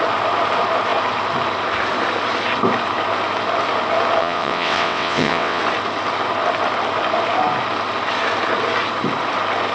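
Thick curry masala sizzling in a pot on a gas stove as a ladle stirs it, with a few knocks of the ladle against the pot.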